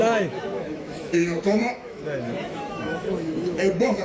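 Speech: a man talking into a microphone, with chatter from the crowd around him.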